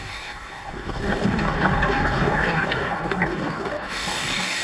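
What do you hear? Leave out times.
Scuba diver breathing through a regulator underwater: four breaths, each a rumble of exhaled bubbles together with the regulator's hiss, with quieter pauses between them.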